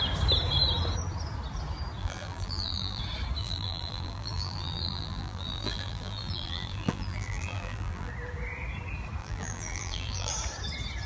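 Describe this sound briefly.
Small birds chirping and calling on and off, over a steady low background rumble.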